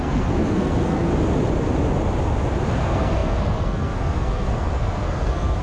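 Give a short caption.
Wind rushing over the microphone of a paraglider pilot in flight: a steady, loud rumble and hiss that swells and eases.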